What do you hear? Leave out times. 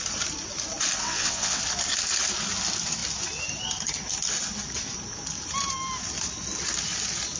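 Dry leaf litter rustling and crackling in many short bursts as macaques move and forage on it, over a steady high hiss, with a few short high chirps.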